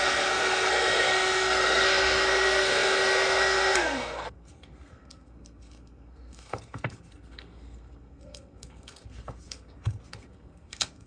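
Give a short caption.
Handheld heat gun blowing hot air onto a phone's cracked, glued-on screen to soften the adhesive: a steady blower noise with a whine.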